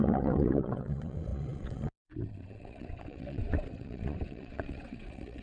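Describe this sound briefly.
Muffled underwater rushing and gurgling, as heard on a microphone below the surface.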